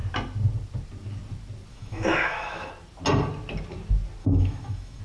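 A wrench working a threaded pipe loose overhead: a few sharp metal knocks, the two loudest about a second apart in the second half, with a man's strained breathing in between.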